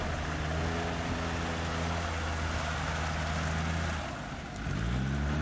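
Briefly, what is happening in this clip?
Lifted off-road 4x4's engine revving as it drives through mud.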